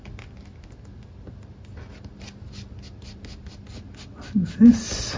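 Fingertips rubbing and pressing a torn piece of paper down onto a book page: a faint run of quick, scratchy strokes, several a second. About four and a half seconds in comes a short, low murmur of voice with a louder rustle.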